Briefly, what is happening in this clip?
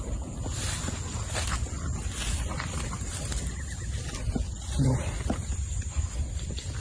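Footsteps and brushing through tall grass and scrub.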